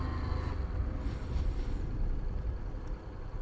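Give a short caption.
Motorcycle engine running while riding, its pitch rising and falling with the throttle.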